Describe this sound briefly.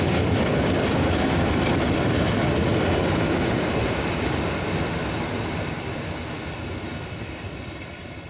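Class 060-DA (LDE2100) diesel-electric locomotive sounding its high-pitched whistle-horn.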